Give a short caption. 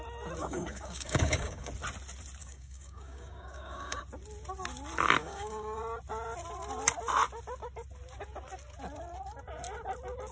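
Chickens clucking almost without pause in short, rapid, falling calls.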